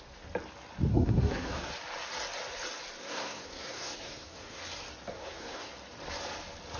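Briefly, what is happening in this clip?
Wooden spatula stirring and scraping minced beef, onions and garlic frying in a stainless steel pot, with sizzling and repeated scrapes and knocks against the pot.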